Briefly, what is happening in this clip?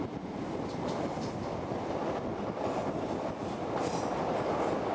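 Passenger train of Mk3 coaches running on the rails, a steady rumbling rolling noise of wheels on track heard from an open carriage window.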